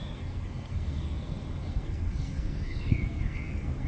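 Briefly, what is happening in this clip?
Outdoor ambience: a steady low rumble with several short, faint bird chirps scattered through it.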